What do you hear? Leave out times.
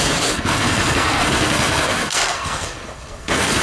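Paintball markers firing rapid strings of sharp pops, several at once.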